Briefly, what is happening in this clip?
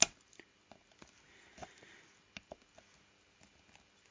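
Mostly quiet, with faint scattered ticks and small crackles and a few sharper clicks.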